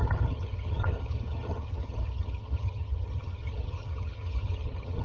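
Spinning reel being cranked on a retrieve, with a few light clicks near the start and a sharper tick about a second in, over a low rumble and the faint rush of a small stream.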